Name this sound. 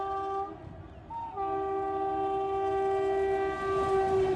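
passenger train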